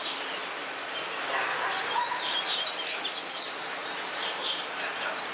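Yellow-fronted canary (Mozambique canary) singing a fast, continuous run of short high chirps and trills.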